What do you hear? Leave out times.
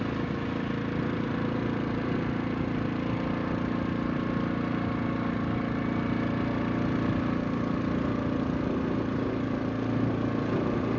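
ATV engine running steadily as the machine drives along a rough dirt trail.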